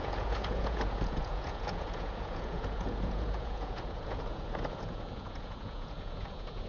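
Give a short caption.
A 16mm-scale garden railway freight train heard from aboard one of its wagons: the wheels run over the track with irregular clicks and a steady low rumble, under the steady steam hiss of the small live-steam locomotive hauling it.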